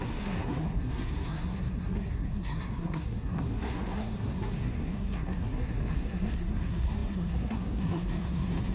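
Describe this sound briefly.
Freight train of covered hopper cars rolling past at a grade crossing: a loud, steady rumble and clatter of steel wheels on the rails.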